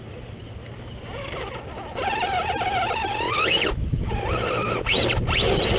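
Axial Wraith radio-controlled rock crawler's electric motor and geared drivetrain whining, the pitch rising and falling with the throttle as it climbs over rock. It starts about one and a half seconds in and grows louder.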